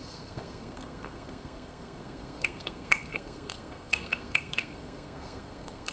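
Infant sucking on her fingers: a scatter of small wet smacking clicks, in a cluster about two and a half seconds in and another near the end.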